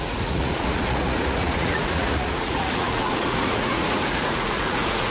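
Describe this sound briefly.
Ocean surf breaking and washing in on a beach.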